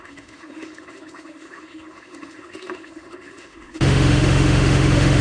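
Water from a hose running faintly into a floor-trap drain. About four seconds in, a Honda petrol engine on a drain water-jetting machine comes in much louder, running steadily.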